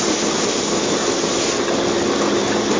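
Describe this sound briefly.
Milking parlour machinery running: the steady hiss of the milking units' vacuum over a steady hum.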